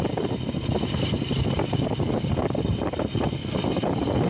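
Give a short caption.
Yamaha motorcycle engine running steadily while the bike is ridden along the road.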